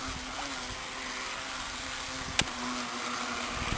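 Electric motor of a 9.6-volt, 16-inch Tornado RC boat running at speed across the water, a steady whine over the splash of its wake. There is a single sharp click near the middle, and a low rumbling builds near the end.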